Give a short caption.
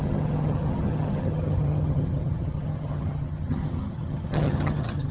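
Semi-truck's diesel engine running under load while reversing the tractor-trailer.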